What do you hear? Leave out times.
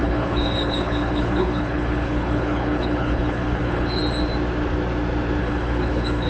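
Engine of a fork-equipped lifting machine running steadily under load, with a constant low hum. It is carrying a pulled big-block engine slung by a chain from its forks.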